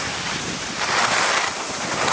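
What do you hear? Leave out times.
Skis sliding and scraping over the snow in swelling swishes as the skier turns, with wind buffeting the action camera's microphone. A few faint knocks break in along the way.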